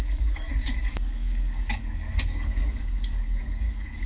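Boat's outboard motor running steadily, a deep low rumble with a faint hum above it, with a few light clicks scattered through.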